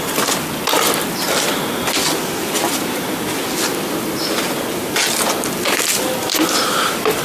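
Footsteps on a concrete walkway: short sharp scuffs and clicks at uneven intervals, the loudest about half a second in and several more close together in the second half.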